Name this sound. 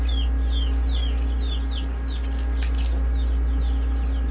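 chicks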